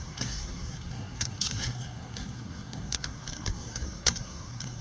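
Bantam chickens pecking at a hanging cabbage: a scatter of sharp, irregular beak taps, about a dozen, over a low steady rumble.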